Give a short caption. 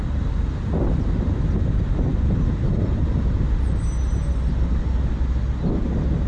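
Road traffic at a busy city intersection: a steady low rumble of engines and tyres from the surrounding cars.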